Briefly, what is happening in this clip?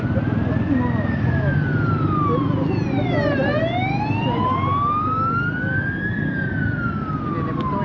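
An emergency vehicle's siren wailing, its pitch rising and falling slowly through about two full sweeps, over the steady noise of passing road traffic.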